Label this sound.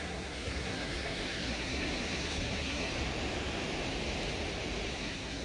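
ocean waves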